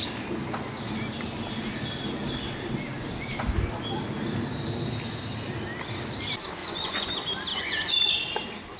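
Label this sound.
nuthatch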